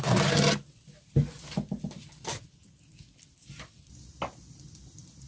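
Wooden bread peel scraping on the floor of a wood-fired oven as a flatbread is slid off it: a busy scratching for about a second, then a few faint separate knocks.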